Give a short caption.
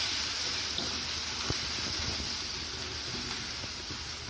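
Wet onion paste sizzling in hot ghee with whole spices: a loud frying hiss that slowly dies down as it is stirred.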